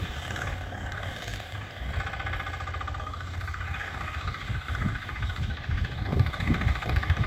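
Walk-behind tractor engine running steadily at a distance while it pulls a ridging plough through the soil. From about four and a half seconds in, irregular low rumbles come on top of it.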